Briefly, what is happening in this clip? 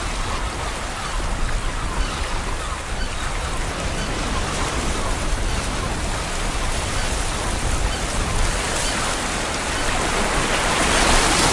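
Sea waves washing over and around shore rocks: a steady rush of water.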